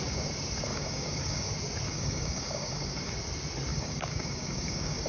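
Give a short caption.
Steady high-pitched insect chorus over a low rumble of wind and movement on the microphone, with faint footsteps on asphalt.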